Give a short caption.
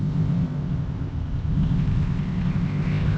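A motor vehicle's engine accelerating past over a steady low street noise.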